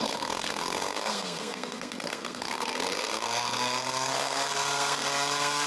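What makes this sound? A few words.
string trimmer engine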